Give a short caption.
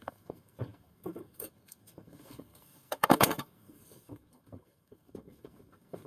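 Scattered knocks and clatter of a pull-start rope and its wooden handle being readied on an 18 hp diesel boat engine.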